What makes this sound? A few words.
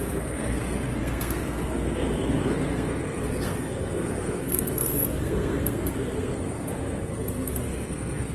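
background rumble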